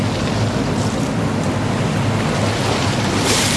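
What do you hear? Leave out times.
A boat engine running with a steady low hum, over the rush of wash and waves on the river.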